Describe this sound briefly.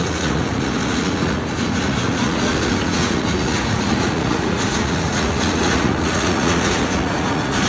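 Double-stack intermodal well cars rolling past: a steady rumble and clatter of steel wheels on rail.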